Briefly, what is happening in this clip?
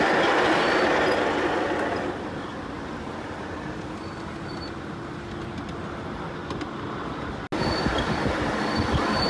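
Ride-on miniature train rolling along a small-gauge track, heard from aboard: a steady rumble of wheels on the rails with frequent clicks over the rail joints.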